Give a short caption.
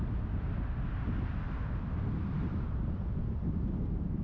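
Road noise from a car on the move: a steady low rumble of tyres and wind buffeting the microphone.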